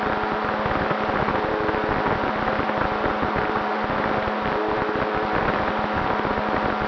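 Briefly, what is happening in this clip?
Motor and nose propeller of a radio-controlled ASW 28 model glider running in flight, heard from an onboard camera as a steady hum with a few held tones over rushing air.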